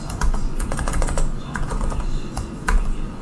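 Computer keyboard typing: a run of light key clicks, with one louder keystroke near the end.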